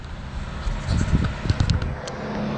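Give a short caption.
A car or truck drives past on the road.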